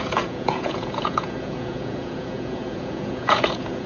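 Small cardboard medicine boxes handled and set down on a table. There is a cluster of light taps and rustles near the start, then two sharper taps about three and a half seconds in.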